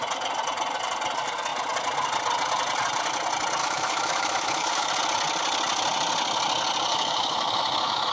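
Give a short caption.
Class 33 diesel engine sound from a model locomotive's DCC sound decoder, played through a 27mm bass-enhanced speaker. The engine ticks over steadily.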